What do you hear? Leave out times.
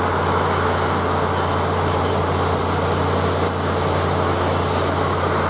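Class 66 diesel-electric locomotive's two-stroke EMD V12 engine running with a steady low drone as it slowly hauls an intermodal container train past.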